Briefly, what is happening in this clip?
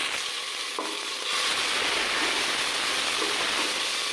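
Onion, spices and ginger-garlic paste frying in oil in an aluminium pot, sizzling loudly with a spoonful of water just added, stirred with a wooden spatula that now and then knocks lightly on the pot.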